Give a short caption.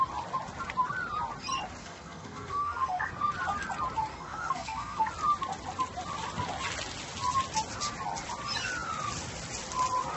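Chickens clucking softly, many short, low calls overlapping throughout, some sliding up or down in pitch, with a few light clicks in between.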